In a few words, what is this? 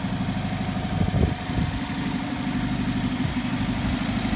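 van engine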